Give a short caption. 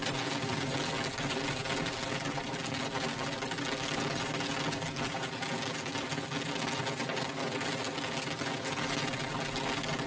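Rain beating on window glass.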